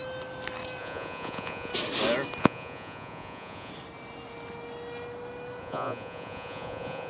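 Electric ducted fan of a small RC foam F-18 Hornet jet whining overhead: one steady tone with overtones, wavering slightly in pitch. A short voice murmurs near the middle and again near the end, and a sharp click comes just past two seconds in.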